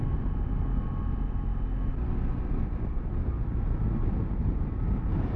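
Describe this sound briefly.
BMW F700GS motorcycle's parallel-twin engine running steadily under way at low road speed.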